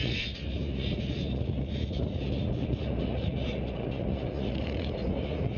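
Off-road vehicle engine running steadily under way across sand, heard from the vehicle's own onboard camera.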